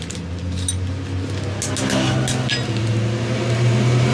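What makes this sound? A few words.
hand tools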